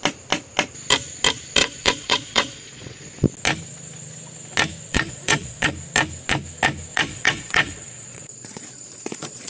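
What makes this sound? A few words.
chopping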